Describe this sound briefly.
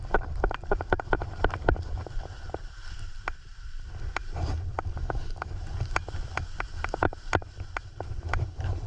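Skis running down a steep snow slope: a constant rumble of wind on the action camera's microphone, with frequent sharp scrapes and clicks of the ski edges on hard snow.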